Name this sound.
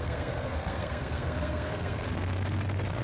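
boat engine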